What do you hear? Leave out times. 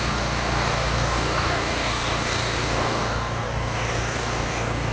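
Small gas engine of a pressure washer running steadily at constant speed.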